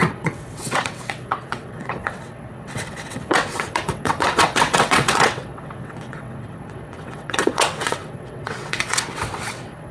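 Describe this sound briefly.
Handling noises while flour is measured: a flour bag rustling and knocking against a measuring cup, with scattered clicks.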